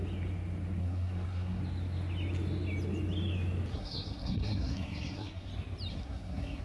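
Small birds chirping over a low steady hum, which stops a little past halfway through; a single thump about four seconds in.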